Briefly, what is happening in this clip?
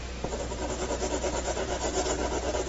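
4B graphite pencil shading on paper, faint.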